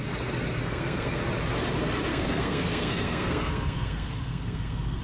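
Automatic car wash machine spraying water and soap onto the car, heard from inside the cabin: a steady spray noise over a low hum, swelling louder for about two seconds in the middle before easing back.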